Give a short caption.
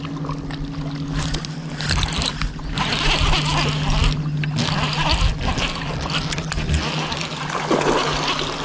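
Clothing and hands rustling and rubbing close to a chest-mounted microphone as an angler handles a baitcasting rod and reel, over a steady low hum.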